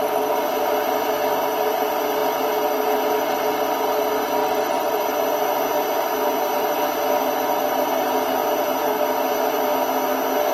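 Indesit IWD71251S washing machine spinning at speed, a loud steady noise from drum bearings that are starting to go. Near the end a high whine begins to drop in pitch as the drum starts to slow.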